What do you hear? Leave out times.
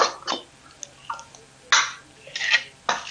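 Metal canning lids and screw bands clicking and scraping on the glass rims of mason jars as lids are set on and bands screwed down finger tight; a run of short, irregular clicks and scrapes.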